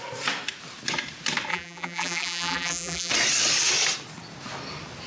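Sliding glass door being worked open: a few knocks and clicks from the frame, then a scraping, rattling run of about two seconds as it slides along its track.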